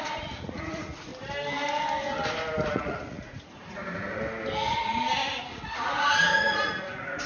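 A mob of sheep bleating, many wavering calls overlapping and coming in waves, as the sheep are pushed around the yards by a working kelpie.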